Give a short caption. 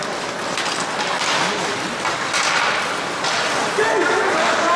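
Ice hockey play in a large rink: sharp knocks of sticks and puck, some against the boards, over a steady echoing hubbub.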